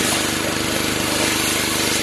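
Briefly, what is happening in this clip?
Pressure washer running with a steady hum.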